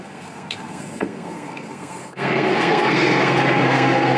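A floor bike pump being worked by hand, a click with each stroke about every half second. About halfway through, a much louder steady engine drone with a low hum starts abruptly.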